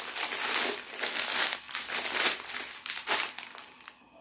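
Plastic packaging crinkling and rustling in irregular bursts as a new kurta set is unwrapped and handled. The rustling dies away shortly before the end.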